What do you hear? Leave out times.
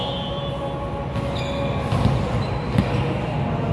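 Indoor volleyball rally in a large, echoing gym.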